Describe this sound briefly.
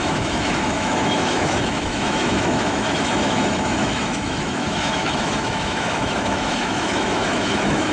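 Morbark HT1684 Predator 500 hp tracked slow-speed shredder running as an excavator grab feeds it stumps and waste wood. It makes a loud, steady, dense mechanical din with a thin high whine over it.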